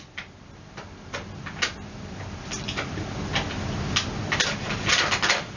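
Rustling and scattered light clicks as a piece of clothing and its tag or receipt are handled, with the loudest rustling about four and a half seconds in.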